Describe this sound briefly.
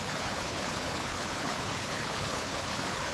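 Mountain stream rushing over rocks in a small cascade, a steady hiss of water.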